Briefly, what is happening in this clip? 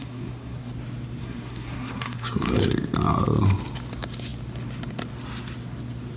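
Trading cards being thumbed through and slid off a stack by hand, with faint papery slides and small clicks over a steady low hum.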